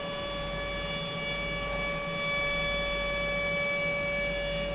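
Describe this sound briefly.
CNC router spindle running with an end mill cutting an 8 mm aluminium plate, a steady whine made of several tones over a low hum.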